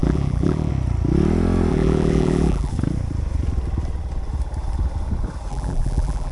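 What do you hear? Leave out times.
Dirt bike engine revving up and down repeatedly as it climbs and rides a grassy trail under load.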